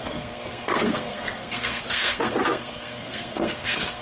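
Handling noises: about half a dozen short knocks and rustles of small parts and packaging being picked up and moved while a no-go pin gauge is fetched.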